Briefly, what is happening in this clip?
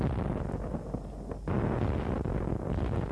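A soundtrack of explosions.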